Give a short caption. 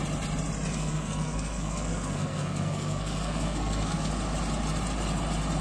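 Tractor engine running steadily as it pulls a working Bharat 1050 extra-wide baler, fading slowly as it moves away.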